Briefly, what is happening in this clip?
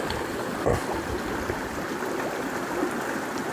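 Shallow rocky stream running steadily, water rushing and trickling over and between stones.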